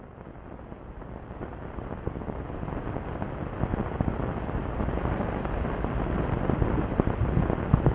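Dense crackling noise fading in from silence and growing steadily louder, with a steady low tone coming in near the end.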